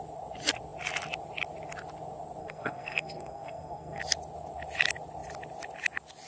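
Small plastic cosmetic containers being handled and opened: a dozen or so short clicks, taps and light scrapes of plastic cases and lids. A faint steady hum runs underneath.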